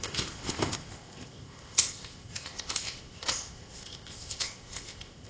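Scattered light clicks and taps of craft supplies being handled on a worktable, with one sharper click about two seconds in.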